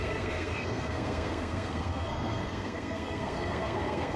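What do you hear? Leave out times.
Double-stack container train's loaded well cars rolling past: a steady rumble and clatter of steel wheels on the rails, with thin, wavering high-pitched whining tones running through it.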